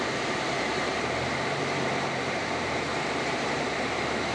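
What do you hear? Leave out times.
Cockpit noise of a Mudry CAP 10B in flight: its four-cylinder Lycoming engine and propeller running under a loud, steady rush.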